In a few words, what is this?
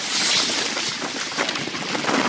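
wind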